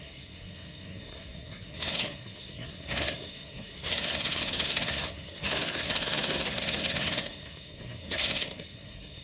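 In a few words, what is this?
sewing machine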